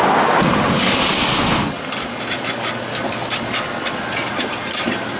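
Outdoor background noise with a brief thin high tone about half a second in. It cuts to a much quieter space holding a few scattered light ticks and clicks.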